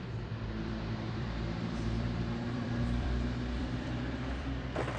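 Steady low rumble and hum of outdoor background noise.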